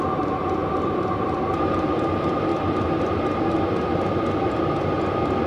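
Vevor diesel heater running steadily after a successful start: a continuous fan whine and hum, its pitch stepping up slightly about one and a half seconds in.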